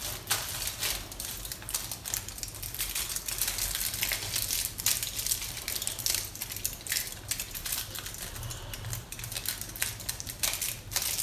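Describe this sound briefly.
Aluminium foil crinkling and crackling under the fingers as hands press and rub a crumpled foil mask, in many small irregular crackles.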